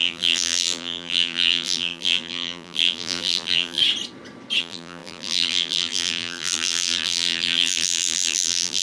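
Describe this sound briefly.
A young blue budgerigar chirping and chattering in rapid, high-pitched runs.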